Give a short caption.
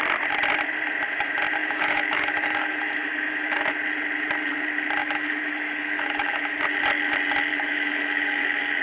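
Motorcycle engine running at steady revs under heavy wind and road rush on a bike-mounted camera, with a few held tones.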